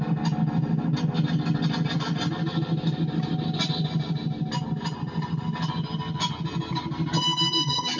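Distorted electric guitar on an offset-body guitar, picked fast and evenly on low strings. Near the end the low notes break off for a moment while a high note rings, then the picking starts again.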